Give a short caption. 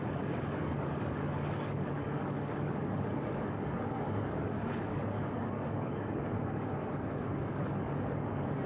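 Plastic film recycling washing line running: a steady industrial machine noise with a low motor hum.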